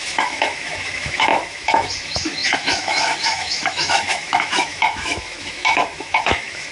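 Steel bowl and spoon clinking and scraping against a steel pan as fried egg pieces are tipped and scraped into the masala: about a dozen sharp, irregular clinks over a faint sizzle from the pan.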